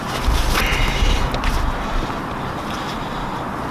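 Rustling and scuffing of a nylon parachute container as hands work the closing pin through the closing loop, with a few sharp scrapes in the first two seconds, then quieter.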